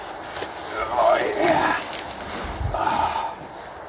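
A man grunting with effort as he lowers himself onto a hanging stick seat, the grunt coming about a second in. A soft low thump follows near three seconds in as he settles onto the seat.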